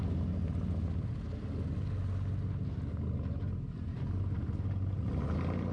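Lifted Chevrolet Avalanche's V8 engine running at low revs as the truck drives slowly out onto the road, a steady low hum. The engine sound grows fuller and louder near the end as the truck comes closer.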